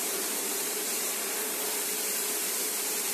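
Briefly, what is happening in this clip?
Wide-belt plywood sanding machine running and sanding panels as they feed through, with its dust extraction: a loud, steady hiss over a steady hum.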